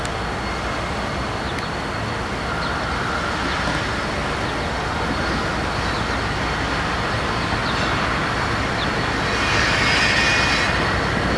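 Diesel engine rumble of a GE AC4400CW freight locomotive creeping toward the listener at low speed, growing slowly louder. A hiss rises for a couple of seconds near the end.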